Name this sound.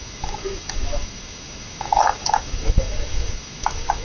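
screwdriver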